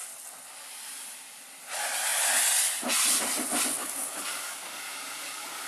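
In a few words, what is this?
steam locomotive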